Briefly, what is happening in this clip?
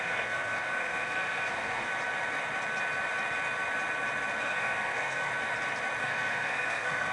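Class 67 diesel engine sound played by an N gauge model locomotive's DCC sound decoder through its small speaker: a steady engine note with a few high held tones.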